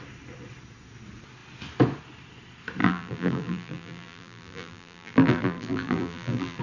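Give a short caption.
Wooden and plastic marble-run pieces being handled and fitted together.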